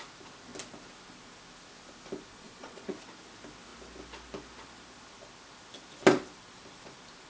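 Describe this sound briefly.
Small clicks and taps of a metal helping-hands clamp being adjusted to grip a circuit board.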